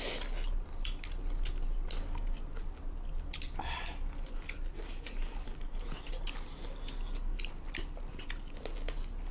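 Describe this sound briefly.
Close-miked chewing of local rooster meat and rice eaten by hand.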